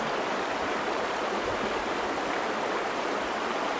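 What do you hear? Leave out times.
Shallow rocky creek rushing and babbling steadily over stones and riffles, heard close to the water surface.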